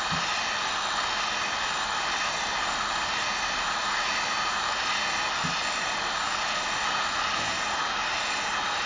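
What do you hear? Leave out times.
Wagner HT-1000 heat gun switched on and blowing steadily over the exposed GPU and north bridge chips, heating them to reflow their solder.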